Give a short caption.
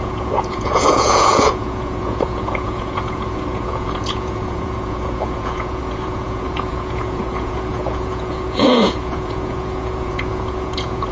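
A person eating kalguksu noodles: chewing, with a few loud slurps of noodles or broth and many small clicks, over a faint steady hum.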